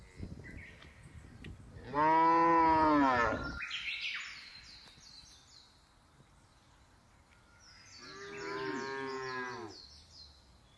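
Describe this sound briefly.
Cattle mooing.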